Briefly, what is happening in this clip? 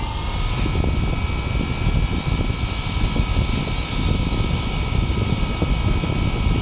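Quadcopter drone's motors starting up after a short high beep, spinning steadily with a high whine.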